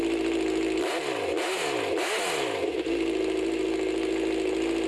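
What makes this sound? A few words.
motorcycle exhaust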